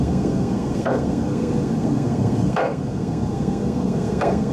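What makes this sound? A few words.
knife chopping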